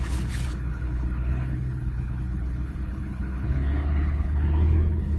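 Engine running, heard from inside a car's cabin: a steady low rumble that grows louder about four seconds in, with a brief hiss near the start.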